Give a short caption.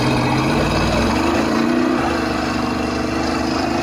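A 1986 Chevy K20 square-body pickup's 350 V8 pulling the truck along.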